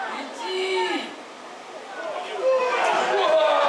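Voices shouting on a football pitch: one long drawn-out call about a second in, then a louder stretch of several voices shouting at once near the end as the attack reaches the goal.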